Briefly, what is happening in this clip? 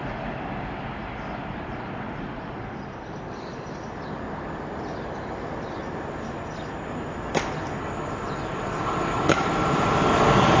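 A train passing along the line.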